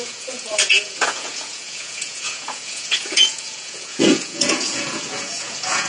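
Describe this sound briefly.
Metal spatula clinking and scraping against a metal pot as potatoes and spices are stirred, over a faint sizzle. The clinks come in bursts.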